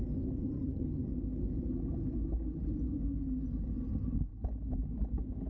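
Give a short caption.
Steady rumble of street traffic.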